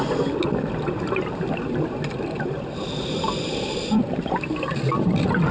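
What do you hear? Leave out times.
Scuba regulator breathing heard underwater.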